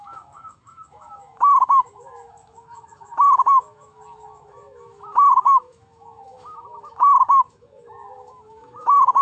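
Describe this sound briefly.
Zebra dove (perkutut) singing.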